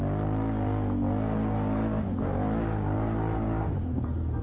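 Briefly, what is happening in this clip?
Can-Am ATV engine revving up and down again and again as the throttle is worked on a muddy track, heard from a camera mounted on the machine.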